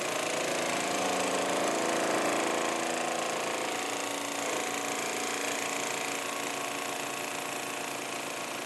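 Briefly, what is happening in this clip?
Sherline milling machine spindle spinning a fly cutter across an aluminum block, a steady motor whine mixed with cutting noise.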